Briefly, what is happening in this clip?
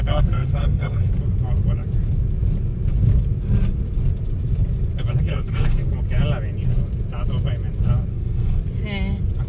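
Car cabin noise while driving: a steady low rumble of engine and road. Voices talk quietly at times over it.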